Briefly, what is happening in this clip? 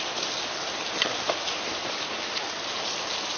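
Heavy rain falling steadily: a dense, even hiss with scattered sharp ticks of drops.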